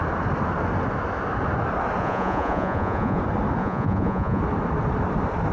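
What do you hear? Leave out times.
Steady rush of wind on the microphone with road noise from a recumbent bike moving along a city street among car traffic.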